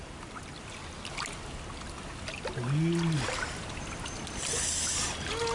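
Pool water lapping and splashing as a baby is moved through it, with a louder splash about four and a half seconds in. A short low hum from a voice comes about halfway through, and a brief higher voice sound near the end.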